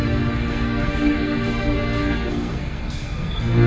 Chiang Kai-Shek Memorial Hall - Sound Test
Sound Test, Sony PCM D50 + Soundman OKM II